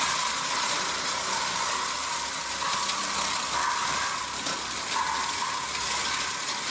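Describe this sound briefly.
Compact track loader's diesel engine running under load while its forestry mulcher head's spinning drum shreds brush and saplings, a steady mechanical din.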